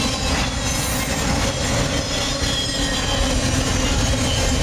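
Intermodal freight train's cars rolling past close by: a loud, steady rumble of steel wheels on the rails, with faint high-pitched wheel squeals running through it.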